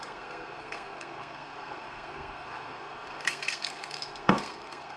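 A drinking cup being handled, with light clinks and a quick cluster of taps about three and a half seconds in, then one sharp knock near the end as it is set down on a hard surface.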